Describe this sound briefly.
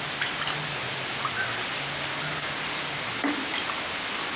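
Sardines being cleaned with a knife over a clay pot of water: scattered small drips, splashes and knife clicks over a steady hiss.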